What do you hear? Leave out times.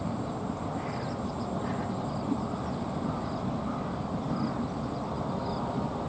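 Steady outdoor rushing noise by a river.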